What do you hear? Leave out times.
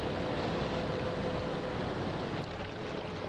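Ocean surf washing steadily.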